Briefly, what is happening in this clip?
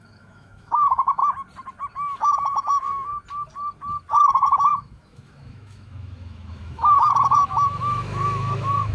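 Zebra dove (perkutut) cooing.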